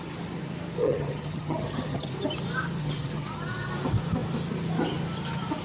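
Scattered short clucking calls of fowl over a steady low hum.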